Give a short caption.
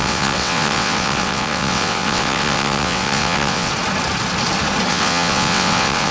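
Rain falling on a car's windscreen and body, heard from inside the car: a steady, even hiss with a low rumble underneath.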